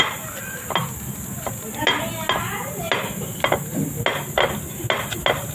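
A round hand stone knocking on half-fried plantain slices through a plastic bag on a table, mashing them flat. It makes a series of sharp, short knocks, roughly two a second at an uneven pace.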